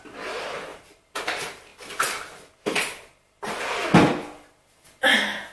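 Rummaging in a bedside-table drawer: a series of short scraping and rustling handling noises, with a heavier knock about three and a half seconds in.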